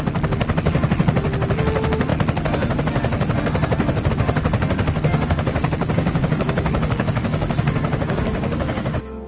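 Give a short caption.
Helicopter rotor sound, a steady rapid chopping for the toy helicopter being flown by hand.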